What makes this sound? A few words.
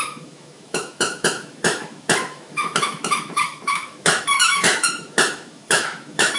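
puppy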